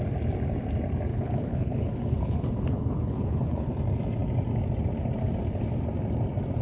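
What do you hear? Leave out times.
Water splashing and running off a fine-mesh fishing net dragged through wet mud and shallow water, over a steady low rumble.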